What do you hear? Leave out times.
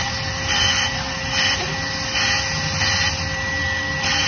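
Shop vacuum running with a steady whine over a rushing hiss, its hose sucking loose debris out of a spark plug tube.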